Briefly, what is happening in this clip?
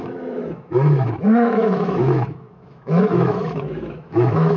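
Lion roaring bout: a few long, full roars.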